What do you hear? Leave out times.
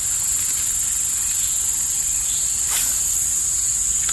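Steady, high-pitched drone of an insect chorus.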